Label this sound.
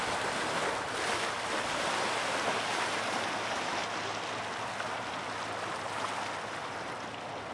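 river water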